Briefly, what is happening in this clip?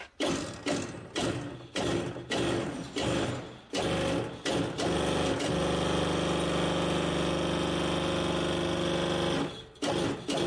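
Shop press pushing a new silent block (rubber-metal bushing) into a truck suspension arm's eye.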